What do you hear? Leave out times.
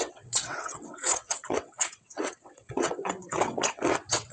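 A person chewing and biting mouthfuls of mutton curry with dhido, close up, with many quick, irregular clicks from the mouth.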